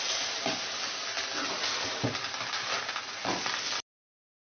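Blueberry pancakes sizzling in a non-stick frying pan on maximum heat, with a few short knocks and scrapes of a spatula as they are turned over. The sound cuts off suddenly about four seconds in.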